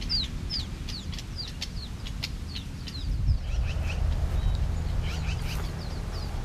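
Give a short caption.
Baby birds peeping.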